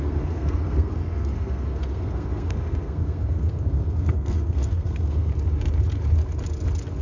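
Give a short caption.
Steady low rumble of a car's engine and tyres heard from inside the cabin while driving, with faint drifting pitched tones and scattered light clicks.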